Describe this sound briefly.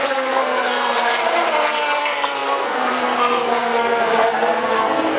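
Several racing motorcycle engines lapping the circuit, their pitches overlapping and rising and falling over and over as they accelerate, shift up and slow for corners.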